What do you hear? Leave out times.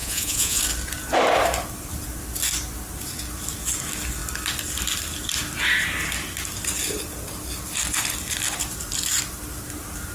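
Crisp, thin fried spring-roll pastry crackling and tearing as it is broken open by hand: faint, scattered crackles.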